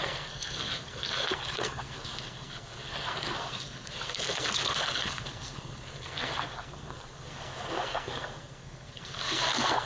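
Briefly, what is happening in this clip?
German Shepherd digging in wet sand.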